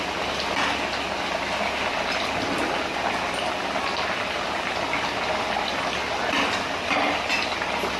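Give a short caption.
Chicken boiling in its liquid in an open pressure-cooker pot: steady bubbling, with a few sharp clinks of the metal ladle against the pot.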